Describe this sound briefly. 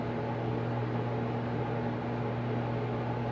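A steady low electrical hum with an even hiss over it, unchanging throughout, like a fan or small appliance motor running.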